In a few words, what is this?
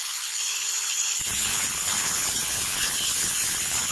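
angle grinder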